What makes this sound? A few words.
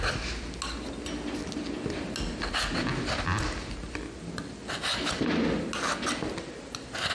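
vegetable peeler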